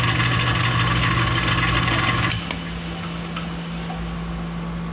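Milling machine running with the end mill clear of the aluminum channel, the cut just finished. About two seconds in there is a click and the machine's hum drops away, leaving a quieter, lower steady hum.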